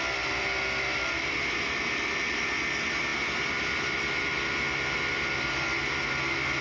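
1942 Cincinnati universal tool and cutter grinder sawing through raw carbide with a thin cut-off wheel: a steady, even grinding with a high whine, and a shop vacuum running alongside to draw off the carbide dust.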